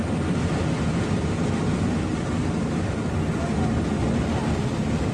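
Shay geared steam locomotive working along close by: a loud, steady run of rapid exhaust chuffs with the locomotive's running noise.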